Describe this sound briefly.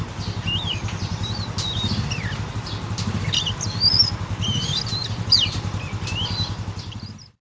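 Short, high chirps and calls of a juvenile oriental magpie-robin (kacer), scattered throughout, over a low engine drone that swells and fades several times.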